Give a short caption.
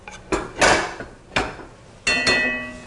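A pot and kitchenware being handled on a stove.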